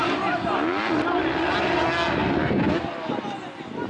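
Voices of players calling out across an outdoor football pitch over a steady low rumble.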